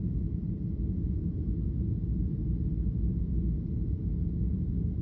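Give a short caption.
Cabin noise of a Boeing 737-500 descending to land, heard from a window seat over the wing: a steady low rumble of its CFM56-3 turbofan engines and the airflow over the airframe, with a faint steady hum underneath.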